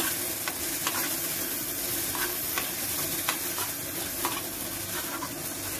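A steel spoon stirring grated raw mango and sugar in a metal frying pan, scraping and clicking against the pan repeatedly, over a steady sizzle of oil.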